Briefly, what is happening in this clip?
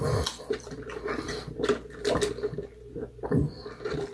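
A fountain soda being sipped through a straw and swallowed: a string of short, faint sips and gulps, close to the microphone.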